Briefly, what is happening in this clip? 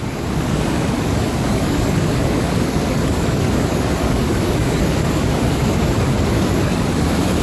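Fast river water rushing through weir sluices and breaking over a standing wave as whitewater.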